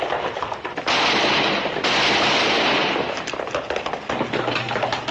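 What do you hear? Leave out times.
Three revolver shots.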